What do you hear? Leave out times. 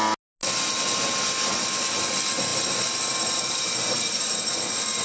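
Leaf blower running steadily at a constant pitch, driving air and wood pellets from a bucket through PVC pipe.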